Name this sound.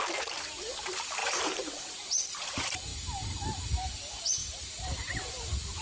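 birds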